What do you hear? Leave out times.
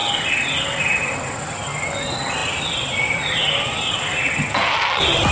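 Heron calls.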